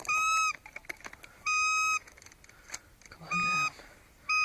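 Four short honk-like waterfowl calls, each about half a second long and held at one steady pitch, spaced roughly a second apart.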